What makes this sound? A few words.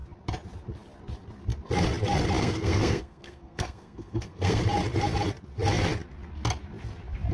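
sewing machine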